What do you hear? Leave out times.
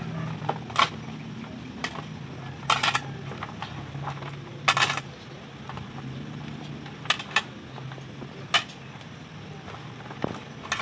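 Hands tossing shredded carrot, bitter gourd and onion in a stainless steel tray: irregular soft rustles and squishes of the wet vegetables with scattered sharp clicks, over a low steady hum.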